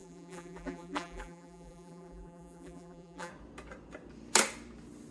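Light clicks and taps from handling the refrigerator's water and ice dispenser during cleaning, with one sharp click near the end, over a steady low hum.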